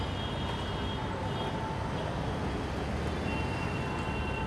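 Steady road traffic at a busy junction: a low, continuous rumble of engines from a fire engine, motorcycles and auto rickshaws moving off. Faint high tones come and go over it.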